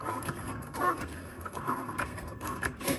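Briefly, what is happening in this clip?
Cricut Maker cutting machine doing a test cut on cardstock: its motors run steadily with frequent irregular ticks as the blade carriage moves over the mat.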